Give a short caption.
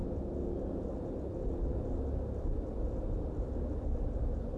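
Low, steady rumble of wind buffeting the microphone, with small uneven gusts.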